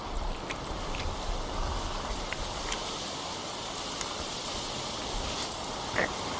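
Woodland outdoor ambience: a steady hiss with a low rumble of wind on the microphone, broken by scattered faint clicks and crunches, and one short sharper sound about two-thirds of the way in.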